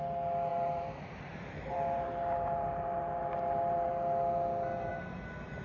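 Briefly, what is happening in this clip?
Union Pacific freight locomotive horn sounding a chord in separate blasts as the train approaches the crossing.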